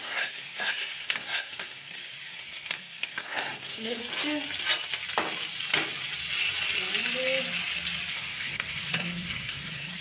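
Chopped ginger, garlic and green chillies sizzling in hot oil in a kadhai, with a metal spatula scraping and clicking against the pan as they are stirred.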